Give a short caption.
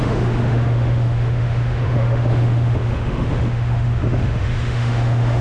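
Boat engine running with a steady low hum as the boat travels at speed, with wind buffeting the microphone and water rushing past the hull.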